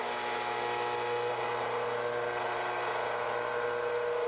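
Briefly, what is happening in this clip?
Vertical belt sander running steadily, its motor humming under the whir of the moving belt.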